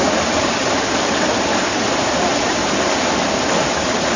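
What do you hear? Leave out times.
Steady rush of running water, with no change or break.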